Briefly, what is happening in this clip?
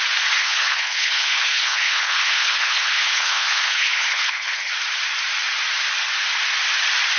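Rushing river rapids.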